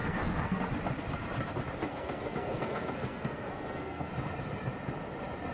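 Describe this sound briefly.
Steam locomotive working a passenger train toward and past.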